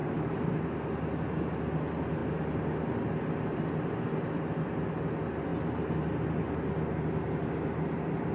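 Steady airliner cabin noise in cruise: the jet engines and the airflow over the fuselage make an even rushing drone with a constant low hum, heard from a window seat beside the engine.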